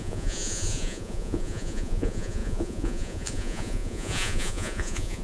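Dry-erase marker writing on a whiteboard: faint scratchy strokes and small squeaks, a little louder about three and a half seconds in.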